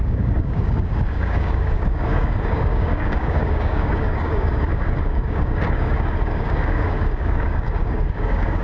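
Steady low rumble of a classic car's engine running as the car rolls forward at walking pace.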